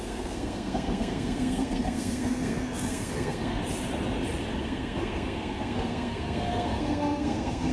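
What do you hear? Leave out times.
Electric-hauled train of double-decker passenger coaches passing at speed.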